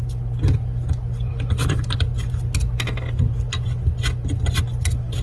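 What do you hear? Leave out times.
Irregular small metallic clicks and light scrapes of hands fitting a supply-line part onto a chrome under-sink angle-stop shut-off valve, over a steady low hum.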